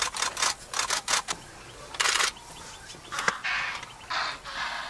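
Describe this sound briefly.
Lion handling and dragging an antelope kill through dry grass.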